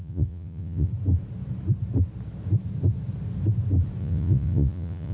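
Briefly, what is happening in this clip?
Crickets chirping briefly.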